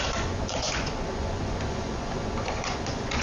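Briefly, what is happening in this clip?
Typing on a computer keyboard: quick runs of key clicks in bursts.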